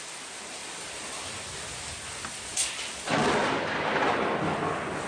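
Steady hiss of heavy rain, then a sharp snap about two and a half seconds in, followed half a second later by a sudden loud thunderclap that rumbles on.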